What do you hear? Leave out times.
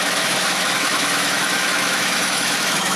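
Electric scroll saw running, its thin blade moving rapidly up and down as it cuts through a block of wood: a steady, fast mechanical buzz.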